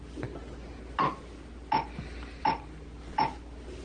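Metronome-style count-in clicks played from a computer lesson track: four sharp, evenly spaced ticks about three quarters of a second apart, counting in a ukulele play-along.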